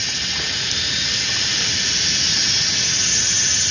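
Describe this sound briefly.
Forest insect chorus: a high, steady hiss with a fast pulsing texture.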